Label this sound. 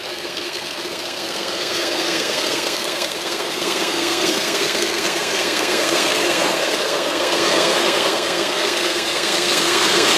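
steel balls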